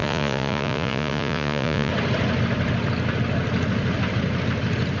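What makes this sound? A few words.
propeller aircraft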